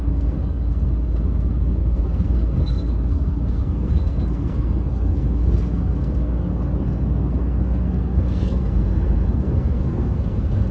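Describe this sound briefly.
Daewoo FX116 intercity bus engine running under way, heard from inside the passenger cabin.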